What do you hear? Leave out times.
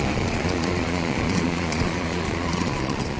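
Prewar Lionel 225E O gauge locomotive and its cars running on tinplate three-rail track.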